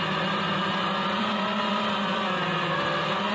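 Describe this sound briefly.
FPV quadcopter's electric motors whining, the pitch rising and falling as the throttle changes.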